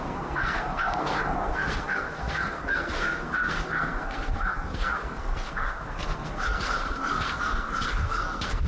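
Crows cawing faintly, a run of short calls at about two a second for several seconds, then a few more drawn-out calls. A low rumble near the end is louder than the calls.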